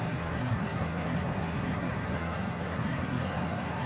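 John Deere tractor's engine running steadily, heard from inside the closed cab: a constant low drone with no change in pitch.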